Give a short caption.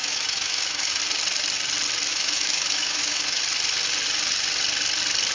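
A small machine running steadily: an even mechanical whir and hiss with a few faint steady tones, unchanging throughout.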